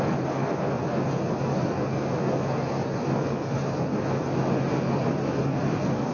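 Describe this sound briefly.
JR West Miyajima ferry Itsukushima under way: a steady engine drone with a constant low hum under a broad rushing noise.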